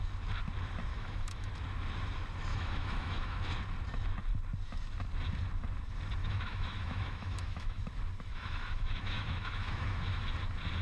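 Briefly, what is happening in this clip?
Wind buffeting a GoPro microphone on a mountain bike ridden fast down a dusty dirt trail, over the hiss of knobby tyres on loose dirt and scattered clicks and rattles from the bike.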